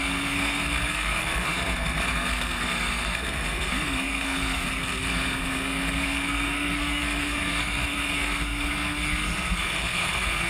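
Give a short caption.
Sport motorcycle engine under way, with wind rushing over the microphone.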